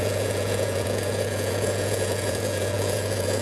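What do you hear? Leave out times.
Crackling of a stick-welding arc as a 1/8-inch 6010 rod (5P+) burns along a pipe joint, over the steady hum of a Lincoln SA-200 engine-driven welder running. Both keep on evenly throughout.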